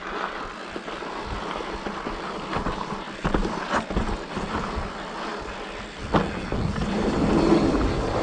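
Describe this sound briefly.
Mountain bike rolling down loose, dusty dirt singletrack: tyres crunching and rumbling over dirt and stones, with sharp clacks of the bike rattling over bumps a few times.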